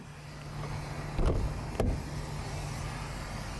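Coach luggage-bay door being swung down and shut: two loud metallic clunks, about a second in and again half a second later, over a steady low hum.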